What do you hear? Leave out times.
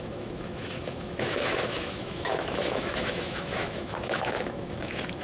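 Hands packing small toiletry items back into a fabric train case: plastic pouches and wrappers crinkling and rustling.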